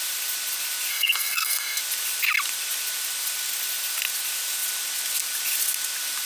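Short, high-pitched scratches and squeaks of a wooden graphite pencil drawing on paper, sped up, over a steady faint hiss. The loudest scratch comes a bit under two and a half seconds in, with a few small ticks later.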